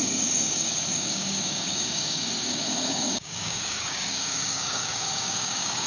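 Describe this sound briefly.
Gravity-feed paint spray gun hissing steadily as compressed air atomises paint.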